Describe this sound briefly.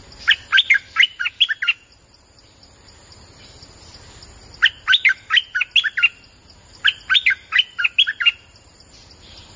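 Stripe-throated bulbul singing.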